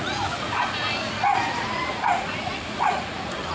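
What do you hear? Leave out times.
A dog barking.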